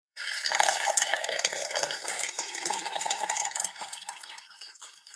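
Tea poured in a stream into a glass teacup on a saucer. The splashing starts about half a second in, is loudest early and tapers off near the end.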